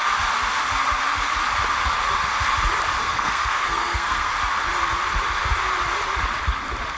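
Water rushing down an enclosed water-slide tube as a rider slides through it: a steady hiss of water with irregular low thumps underneath, easing slightly near the end as the slide opens out.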